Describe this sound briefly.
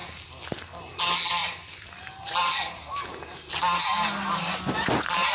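Geese honking.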